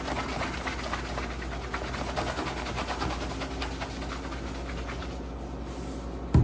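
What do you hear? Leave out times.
Cloth rubbing briskly over a leather dress shoe's upper, a steady scratchy rubbing.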